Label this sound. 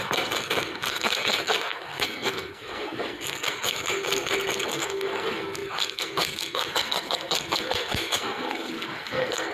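fish scaling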